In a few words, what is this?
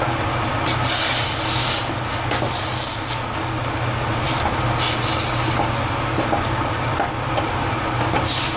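dishes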